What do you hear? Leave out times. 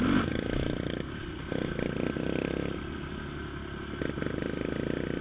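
Honda TRX450 sport quad's engine running as it is ridden along a muddy trail, the pitch rising and falling as the throttle is opened and eased off.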